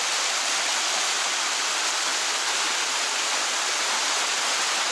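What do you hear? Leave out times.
Waterfall running at low water, its cascading flow making a steady, even rush.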